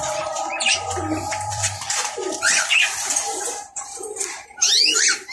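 Doves cooing in short repeated calls, mixed with sharper high chirps from small cage birds; the loudest chirps come near the end.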